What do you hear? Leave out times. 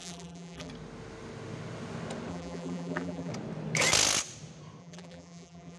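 Hand socket ratchet on a long extension tightening throttle body mounting bolts.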